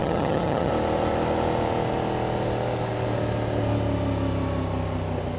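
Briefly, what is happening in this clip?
2021 Yamaha MT-07's 689 cc parallel-twin engine through its original exhaust, under way.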